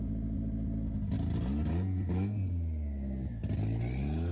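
Turbocharged Honda B20 inline-four in a 1995 Civic coupe idling, then revved twice, the pitch climbing and dropping back each time.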